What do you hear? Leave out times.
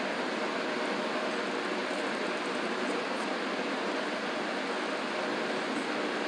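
Steady background hiss of room tone with a faint steady hum, and a few faint ticks.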